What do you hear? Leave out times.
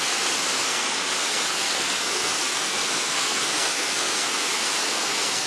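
Waterfall cascading over rock ledges.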